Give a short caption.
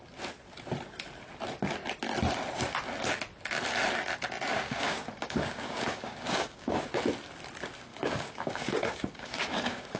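Cardboard Ugg boot box being crushed and flattened: irregular cracks and crunches of buckling cardboard, with crinkling in between.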